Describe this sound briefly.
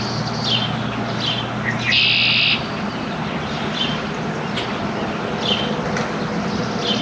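Small birds chirping and singing again and again over a faint low hum.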